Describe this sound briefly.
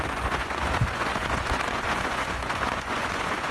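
Steady rain falling, an even hiss.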